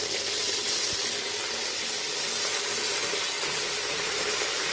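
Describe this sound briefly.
Raw mutton frying in hot oil in a pot.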